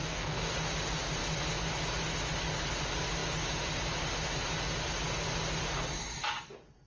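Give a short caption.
1969 Chevrolet C10's 350 small-block V8 starting warm and settling into a steady idle.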